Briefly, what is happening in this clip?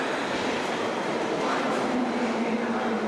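London Underground 1972 Stock deep-tube train running into a platform: steady wheel and running noise, with a motor whine that falls slowly in pitch as the train slows.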